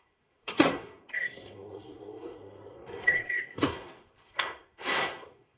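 Microwave oven door clunking shut, a beep as it starts, then a couple of seconds of the oven running with a low steady hum. The hum stops with a short run of beeps, the door clicks open, and the filament spool clatters as it is pulled out.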